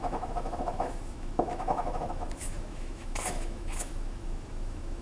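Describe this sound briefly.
A coin scraping the coating off a scratch-off lottery ticket.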